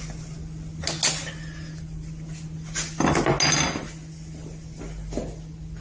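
Wood and hand tools being picked up and set down on a wooden workbench: a few sharp knocks and clatters, loudest in a short cluster about three seconds in, over a faint steady low hum.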